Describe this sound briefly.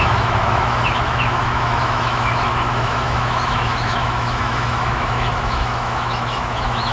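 Small birds chirping in short, scattered calls, over a steady low hum.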